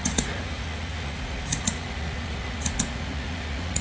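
Computer mouse clicking at a desk: four quick pairs of clicks, roughly one pair a second, over a low steady hum.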